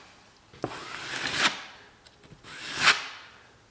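Two scraping strokes as mud-coated drywall tape is smoothed flat against the wall, each building to a peak, the first about one and a half seconds in and the second about three seconds in.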